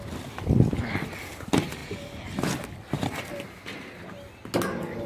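Coiled rubber drain-flushing hoses being pulled and shifted by hand: a handful of short knocks and rustles, roughly one a second.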